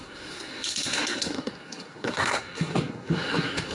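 Cardboard delivery box being opened: a knife slitting the packing tape gives a run of crackling scratches about a second in, followed by a louder rasp and a few knocks of the cardboard flaps being pulled up.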